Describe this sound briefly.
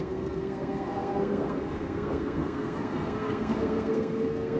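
Kotoden's 1926-built retro electric railcars running, the traction motors' whine climbing slowly in pitch as the train gathers speed over the steady rumble of wheels on rail.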